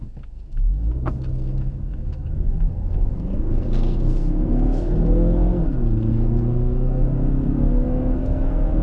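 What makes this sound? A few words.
car engine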